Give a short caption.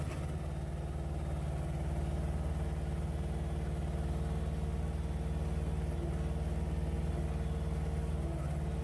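Truck's diesel engine running steadily at idle, a constant low rumble with a steady droning tone.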